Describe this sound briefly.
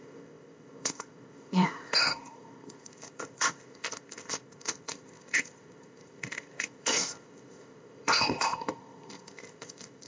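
Two eggs tapped and cracked against a ceramic bowl and broken into it.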